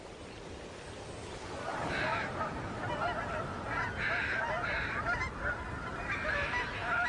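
A large flock of waterfowl calling in flight, many overlapping calls that start about one and a half seconds in and go on as a dense chorus.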